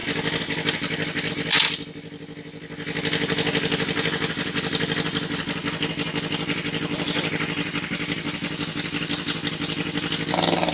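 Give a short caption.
Yamaha R25's 249 cc parallel-twin engine idling steadily.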